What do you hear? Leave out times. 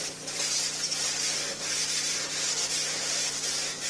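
High-pressure washer spraying a fence and handrail: a steady hiss of the water jet striking the surface over a constant machine hum.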